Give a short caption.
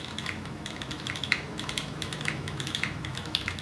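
Steady, fast typing on a DC60 60% mechanical keyboard with lubed milky Gateron Yellow linear switches, a carbon fibre plate and GMK ABS keycaps.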